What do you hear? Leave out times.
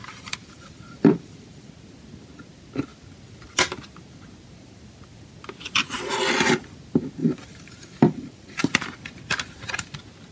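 Plastic CD jewel case being handled.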